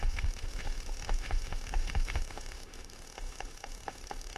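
Fishing reel being cranked to bring up a hooked fish, its gears clicking about four times a second over a low rumble.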